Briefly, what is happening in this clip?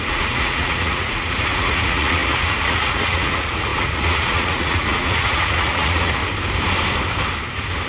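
Steady wind rushing over the microphone of a motor scooter in motion.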